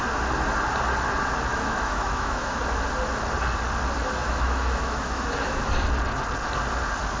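Steady low background hum with faint hiss, with a few faint clicks about six seconds in.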